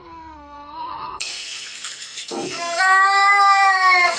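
A tuxedo cat's wavering meow ends about a second in. Then another cat gives a loud, drawn-out yowl lasting about a second and a half while it is being bathed, with water being poured in a bathtub behind it.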